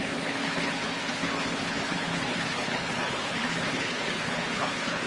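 Steady mechanical hum with an even hiss: room tone of the workshop.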